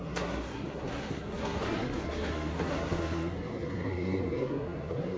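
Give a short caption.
Interior of a Orion VII diesel-electric hybrid city bus under way: steady running rumble from the drivetrain and road.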